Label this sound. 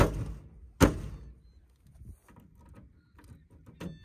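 car door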